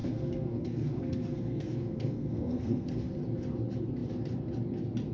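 Potato being peeled with a vegetable peeler: faint, quick scraping ticks over a steady low hum.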